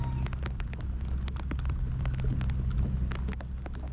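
Heavy rain falling, with drops striking close by as many irregular sharp ticks over a steady low hum.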